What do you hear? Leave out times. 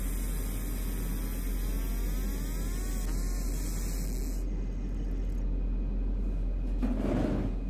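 Steady electrical hum, with faint whining tones that glide up and down in pitch during the first two-thirds.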